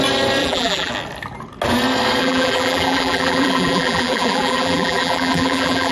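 Sharp Healsio Juicepresso slow juicer running with a steady motor hum as its screw presses mandarin oranges. The hum winds down and drops out a little over half a second in, then starts again with a click about one and a half seconds in.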